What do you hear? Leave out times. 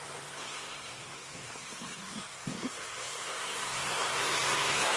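Dacia Duster driving through deep wet mud: a loud hiss of tyres spinning and throwing mud.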